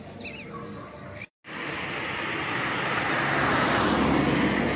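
Birds chirping for about a second and a half, then, after a brief dropout, a rushing noise that swells and fades.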